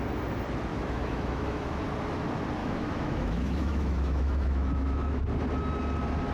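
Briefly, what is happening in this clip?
City street traffic noise.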